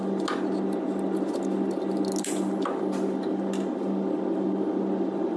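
New front brake pad with its spring clip being pushed into the caliper piston of a MK5 VW Polo: three short, sharp metallic clicks, the loudest about two seconds in, over a steady low hum.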